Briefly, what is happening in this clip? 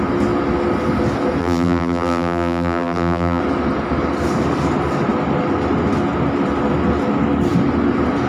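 Large-format inkjet flex-banner printer running while it prints, a steady mechanical hum from its carriage drive and fans.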